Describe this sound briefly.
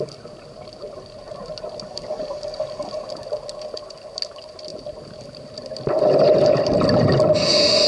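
Scuba diver breathing through a regulator underwater.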